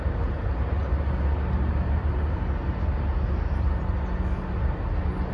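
Steady low outdoor rumble of city background noise, with no distinct events.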